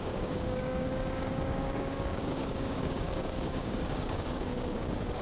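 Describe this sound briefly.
Kawasaki Z800 inline-four motorcycle engine cruising at highway speed under heavy wind rush.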